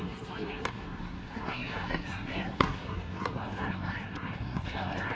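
Tennis balls being struck by racquets and bouncing on the court during a doubles rally: a few sharp pops, the loudest a little past halfway, with players' voices in the background.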